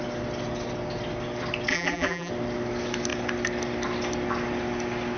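Steady hum of room tone, with a quick cluster of light clicks and ticks about one and a half seconds in and a few fainter ticks a second or so later.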